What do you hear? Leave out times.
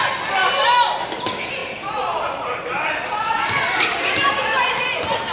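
A basketball bouncing on a hardwood gym floor during live play, with a few sharper knocks, against people's voices throughout. It sounds hall-like, as in a large gymnasium.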